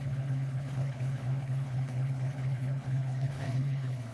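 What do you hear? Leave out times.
Ford Foxbody Mustang's 5.0 V8 idling steadily at operating temperature while its idle speed is set at the throttle body, settling at about 900 rpm.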